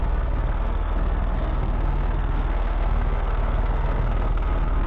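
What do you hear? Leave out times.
A Massey Ferguson 135's 2.5-litre three-cylinder diesel engine running steadily under load as the tractor pulls a two-furrow mounted plough.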